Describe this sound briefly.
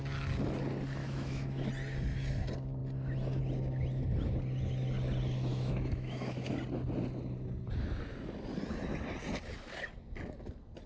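Traxxas Sledge brushless electric RC monster truck driving hard on a dirt track: a steady motor hum with gritty bursts of tyres on dirt and gravel.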